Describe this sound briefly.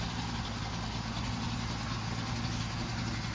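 Yamaha 50 hp two-stroke outboard motor idling steadily at about 1100 rpm.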